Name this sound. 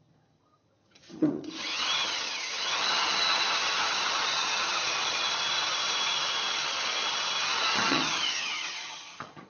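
electric drill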